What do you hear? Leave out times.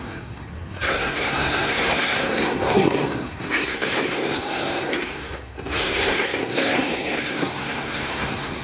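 Traxxas X-Maxx 8S electric RC monster truck driving on concrete: its motor whines and its tyres run on the pavement in several bursts of throttle, with short easings-off between them.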